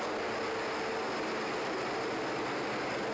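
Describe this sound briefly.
Steady drone of a tug's diesel engines under way, an even rushing noise with a low hum held under it.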